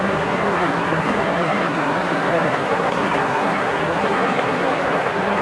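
Steady rush of a small waterfall cascading over rocks in a stream.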